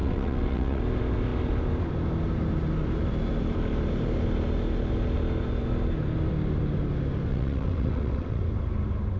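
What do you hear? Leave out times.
Bajaj Pulsar NS200 single-cylinder motorcycle engine running under a rider.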